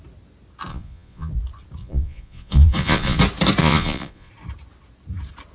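Handling noise of crafting: soft knocks and rustling, then about a second of scratchy scraping in the middle, as wooden dowels are pushed into a styrofoam piece inside a gnome shoe.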